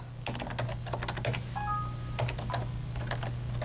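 Computer keyboard keys tapped in slow, irregular strokes, typing a search term, over a steady low hum.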